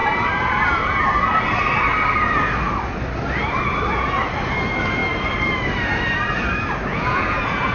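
Riders screaming and whooping on a running Rev Booster ride, many overlapping rising and falling cries over the low rumble of the ride cars going round the track.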